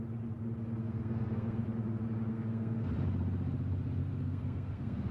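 Vintage BMW 327's straight-six engine running as the car drives. About three seconds in, the sound changes from a steady, even hum to a lower, rougher beat with rapid firing pulses.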